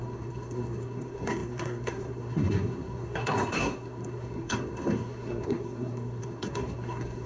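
Metal spoon and utensils clinking and knocking against a stainless steel stockpot and a glass jar: scattered sharp clinks, the loudest in a cluster about two to three and a half seconds in, over a steady low hum.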